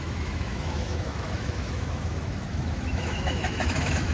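Street traffic passing: a steady rumble of car, tuk-tuk and motorbike engines, with a brief high-pitched whine about three seconds in.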